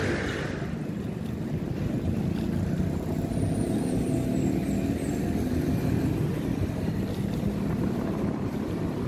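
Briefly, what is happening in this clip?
Metro Manila street traffic heard from a moving bicycle: a steady rush of vehicle engines and tyres.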